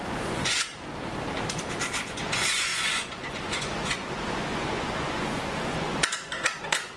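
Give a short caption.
Table saw fence parts being slid and set in place by hand.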